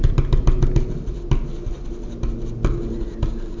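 Stencil brush pounced on a stencil laid over a wooden sign board, a quick run of soft dabbing taps that thins to a few scattered taps after about a second and a half.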